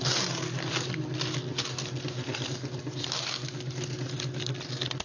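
A loose pile of peso coins clinking and jingling against each other as it is stirred and sorted by hand, in irregular runs of small metallic clicks.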